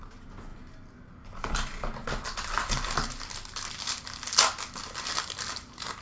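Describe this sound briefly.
Plastic shrink-wrap being torn and crinkled off a sealed box of trading cards: a quiet start.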